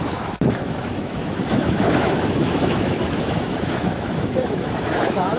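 Sea waves washing against the rocks of a breakwater, with wind buffeting the microphone; the surf swells about one and a half seconds in.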